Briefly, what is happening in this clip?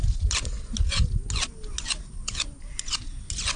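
A kitchen knife being sharpened on a hand-held stone.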